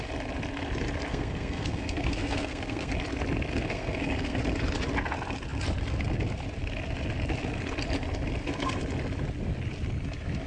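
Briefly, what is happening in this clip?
Orbea Occam TR mountain bike ridden fast down a dirt forest singletrack: constant tyre rumble and wind buffeting on the microphone, broken by short knocks and rattles from the bike over the rough ground.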